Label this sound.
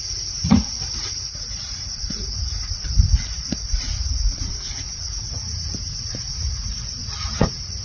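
insects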